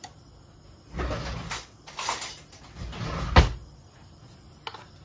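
A kitchen cupboard being opened and things moved about inside it, three short scraping, rustling stretches, ending in a sharp knock as the door shuts about three and a half seconds in.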